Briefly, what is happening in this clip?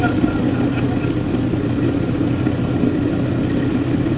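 Fishing boat's engine running steadily under way, a constant low drone, with water rushing along the hull.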